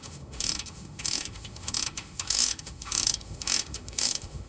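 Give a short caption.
Hand ratchet with a 14 mm socket clicking in repeated strokes as it runs a brake caliper guide pin bolt tight.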